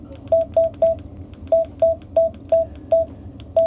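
Key beeps from a Vero handheld ham radio as its arrow key is pressed to scroll through the settings menu: nine short beeps of the same pitch, three quick ones, a pause, five more, then one near the end.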